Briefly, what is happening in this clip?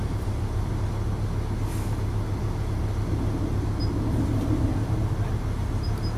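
Inside the cabin of a 2004 Neoplan AN459 articulated bus, its Caterpillar C9 diesel engine running at idle with a steady low hum. A few brief clicks and rattles come through the body.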